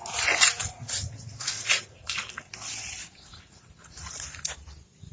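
Fingers digging and scraping through a bonsai pot's gritty, black granular potting mix, giving a run of irregular small crunches and scratches that thin out after the middle.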